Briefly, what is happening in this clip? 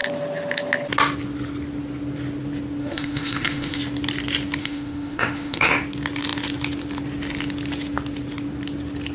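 Plastic crinkling and rustling as a clear plastic gachapon capsule is opened and the bagged toy and paper insert inside are handled, with a few sharp plastic clicks.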